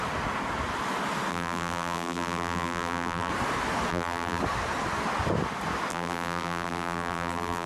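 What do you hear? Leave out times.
Steady outdoor background noise of wind on the microphone and a traffic hum.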